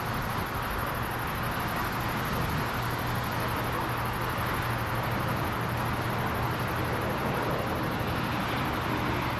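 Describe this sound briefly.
Boeing 747-400's four jet engines at takeoff thrust: a loud, steady jet noise through the takeoff roll and lift-off.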